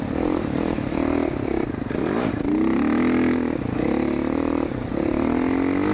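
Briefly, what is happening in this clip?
A 2021 GasGas MC450F's 450cc single-cylinder four-stroke engine riding through sand, revving up and down over and over as the throttle is worked.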